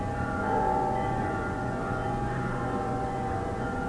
ул. Красная, Краснодар, Краснодарский край, Россия - ringing of church bells at Orthodox military cathedral of St. Alexander Nevsky